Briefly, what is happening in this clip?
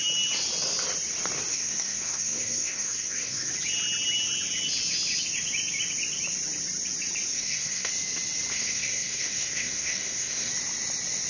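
Steady, high-pitched drone of forest insects.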